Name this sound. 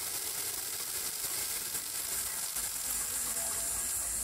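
firework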